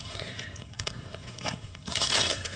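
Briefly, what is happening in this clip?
Rustling and crunching of brush and loose rock as someone moves in close to a rock outcrop.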